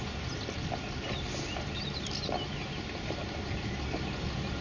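Footsteps of a group walking slowly on a paved road, soft clicks about every second, over a steady low outdoor rumble, with birds chirping faintly in the middle.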